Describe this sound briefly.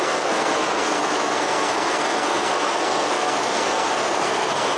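Loud, steady roar of forging-factory machinery.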